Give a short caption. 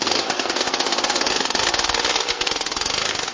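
Dirt bike engine running and revving, its pitch rising and falling several times as the bike is ridden off.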